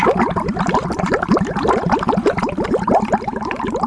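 Water bubbling: a dense, steady stream of small bubbles, many a second.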